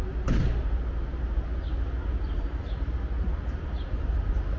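A single sharp bang from the standing Amtrak Superliner train about half a second in, ringing briefly as it dies away, over a steady low rumble.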